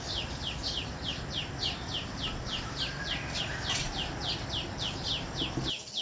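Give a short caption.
Steady animal chirping.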